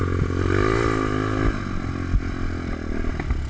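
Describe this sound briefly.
125cc Stomp pit bike's single-cylinder four-stroke engine, running a big Keihin race carburettor and a big-bore exhaust, revving up and dropping back over and over as it is ridden along a rough dirt track. Clattering knocks from the bike come through the engine note throughout.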